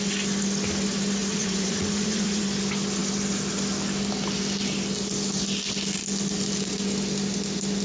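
Thick-cut bacon sizzling in its rendered grease in a cast-iron skillet, with a flurry of sharper pops and crackles about five to six seconds in. A steady low hum runs underneath.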